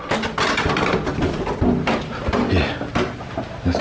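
Handling noise: a string of knocks, clicks and rustles as the recording camera is moved and set in place, with the sharpest knock about two seconds in.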